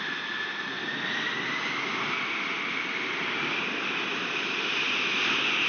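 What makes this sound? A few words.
jet engine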